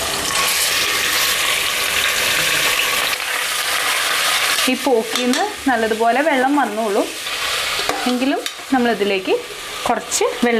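Pork cubes sizzling as they are dropped into hot oil in an aluminium pressure cooker. From about four and a half seconds in, a spoon stirs them, with sharp clanks and wavering squeaks against the pot.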